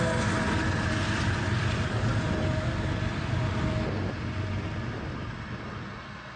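Diesel freight train running past, a steady low rumble with a few held tones that stop about four seconds in, growing quieter over the last few seconds as it moves away.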